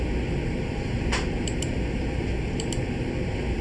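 Steady room noise with a low hum, like a running fan, and a few faint short clicks about one and a half seconds in and again near three seconds.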